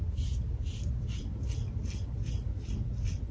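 Apollo Light double-edge safety razor with a Gillette Super Thin blade scraping through two days of stubble under lather, in faint, quick short strokes, about three or four a second.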